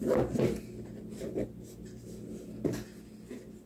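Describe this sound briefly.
Soft rustling and a few light knocks of handling as a clip-on flashlight is worked into a trouser pocket.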